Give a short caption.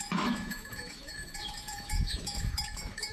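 Goats bleating while the bells on their collars ring steadily.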